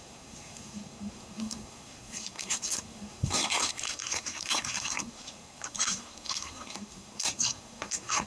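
Homemade glue slime being squeezed and pulled by hand, making sticky, wet crackles and pops in short bursts. The loudest burst comes about halfway through. The slime is still sticky and clings to the hands.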